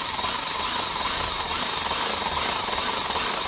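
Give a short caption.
Cordless impact driver running continuously, spinning a valve in a motorcycle cylinder head to lap it into its seat.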